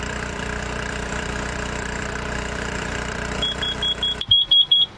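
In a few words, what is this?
truck engine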